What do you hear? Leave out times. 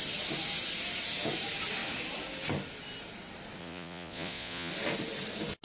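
Compressed air hissing at a car tyre's valve stem from an air hose chuck, the hiss changing in strength and pitch several times as the chuck is worked at the valve, with a few sharp clicks of the metal fittings.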